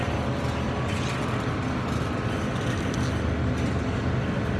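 Steady low rumble and hiss of supermarket background noise by the refrigerated meat cases.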